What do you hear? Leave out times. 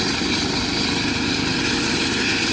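Air ambulance helicopter running on the ground before take-off: a steady engine whine over a constant rumble of rotor noise.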